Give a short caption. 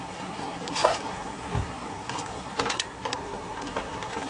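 Irregular clicks, taps and short scrapes of long needle-nose pliers working a rubber hose and its clamp at a power steering reservoir fitting. A steady low hum runs underneath.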